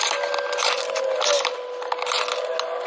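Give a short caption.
Paper price labels being handled and cut.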